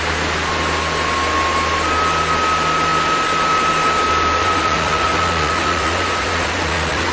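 Waterfall cascading over rocks: a steady rush of water with a thin steady tone over it for a few seconds. The rush cuts off suddenly near the end.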